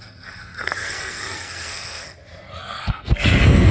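A person blowing hard into the microphone as the wolf's huff and puff: a long breathy hiss, then a louder gust about three seconds in that booms and overloads the mic.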